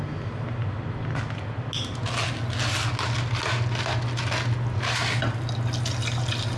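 An egg frying in oil in a skillet, sizzling and crackling, over a steady low hum. In the middle of the stretch, for a few seconds, a pepper grinder is twisted over the pan, adding a run of short gritty crunches, a few a second.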